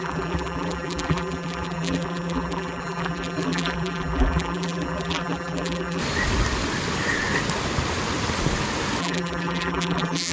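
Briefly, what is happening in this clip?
Steady rushing of a shallow creek running over rocks.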